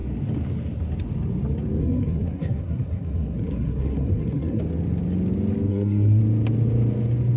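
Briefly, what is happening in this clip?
Car interior while driving in rain: the engine running and tyres hissing on a wet road, with scattered taps on the windscreen.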